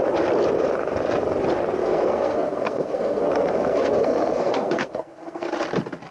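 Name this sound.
skateboard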